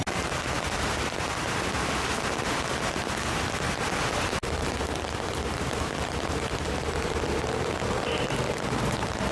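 Steady rain falling on the wet pavement and surfaces close by: an even hiss dotted with the ticks of single drops, with a faint low rumble underneath.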